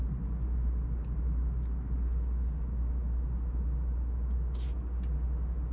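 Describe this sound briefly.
Airliner cabin noise: a loud, steady low rumble of engines and airflow heard from inside the passenger cabin.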